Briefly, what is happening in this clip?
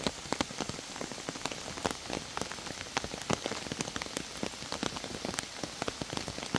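Steady rain in a forest, with many separate drops striking close by over a constant hiss of rain.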